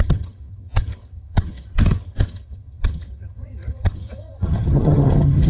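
A volley of about nine shotgun shots from several hunters firing at a flock of Canada geese, spread unevenly over about four seconds. About four and a half seconds in, loud rustling and footfalls take over as someone runs across the corn stubble.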